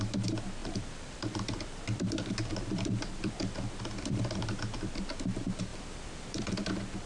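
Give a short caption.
Typing on a computer keyboard: a fast, irregular run of key clicks.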